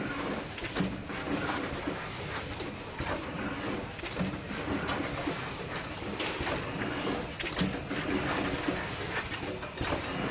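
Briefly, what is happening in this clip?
LH 200 automatic screen printing machine running, with frequent irregular clacks and knocks from its moving parts over a steady mechanical hum.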